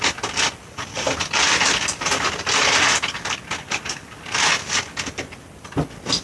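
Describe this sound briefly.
Handling noise from makeup items and their containers: irregular clicks, taps and rustling close to the microphone.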